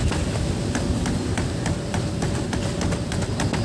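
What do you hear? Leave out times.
Kitchen knife chopping into a peeled tender jackfruit on a plastic cutting board.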